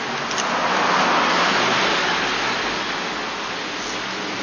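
Road traffic going past: a steady rushing noise that swells about a second in and then slowly fades.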